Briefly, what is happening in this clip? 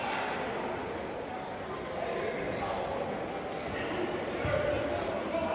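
Basketball game in a gym: the ball dribbled on the hardwood floor, with players' and onlookers' voices calling out and echoing in the large hall.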